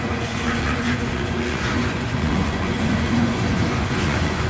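Loaded coal cars of a CSX freight train rolling past: a steady rumble of steel wheels on the rails, with a steady low hum running beneath it.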